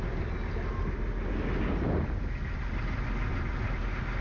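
A 1970s cabin cruiser's engine running steadily under way, under an even rush of wind and water.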